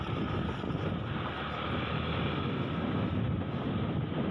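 Motorcycle running at a steady riding speed, with wind rushing over the microphone; it gets a little louder near the end.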